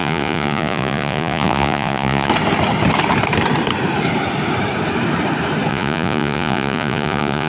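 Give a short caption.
Steady rush of a shallow river running over rocks.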